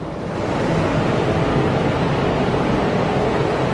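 Spray booth ventilation running: a steady rush of moving air.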